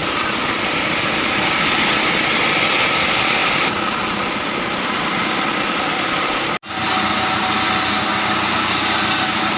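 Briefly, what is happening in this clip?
Sawmill band saw running steadily, its blade cutting through a very hard acacia log.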